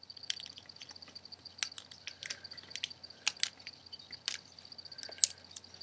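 Thin origami paper crinkling and crackling in short, irregular clicks as its flaps are handled and creased by hand.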